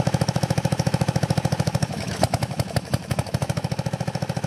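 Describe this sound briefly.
12 hp Briggs & Stratton flathead engine on a riding mower running with a rapid, even firing beat, cold on its first start since fall.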